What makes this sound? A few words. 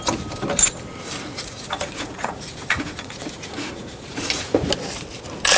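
power tool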